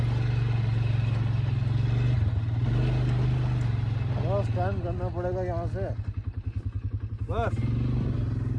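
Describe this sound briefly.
Engine of a small motor-ride vehicle running steadily under its riders.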